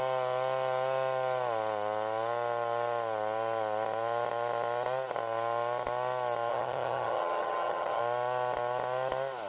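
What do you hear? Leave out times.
Large two-stroke 070 chainsaw running at high revs while cutting through a thick duhat (Java plum) limb, its engine note sagging under load and picking back up several times.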